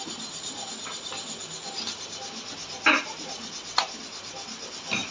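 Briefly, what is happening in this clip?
A motorcycle's steel front fork tube and steering T being shifted and settled by hand in the jig of a straightening press: rubbing and scraping of metal on metal, with three sharp knocks.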